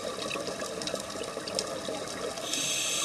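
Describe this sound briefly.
A scuba diver breathing through a regulator underwater.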